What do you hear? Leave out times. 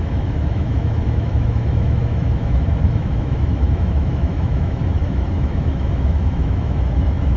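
Steady low rumble of a Silverado 2500HD pickup under way, its 6.6 L Duramax L5P diesel running with road noise.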